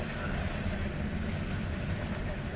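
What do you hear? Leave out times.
Freight train cars rolling past on the rails at a steady speed, a continuous low rumble without pause.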